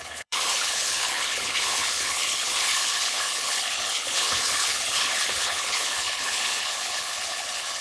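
Cubed chicken breast frying in hot olive oil in a pot: a steady, loud sizzle. It cuts out for an instant about half a second in, then runs on.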